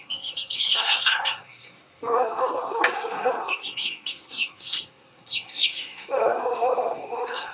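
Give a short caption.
Young chickens on a roost peeping and chirping in short, falling notes.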